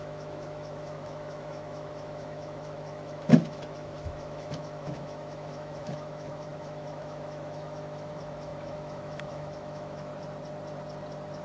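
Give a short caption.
Inflated rubber balloon being batted around by a kitten: a few sudden thumps and taps.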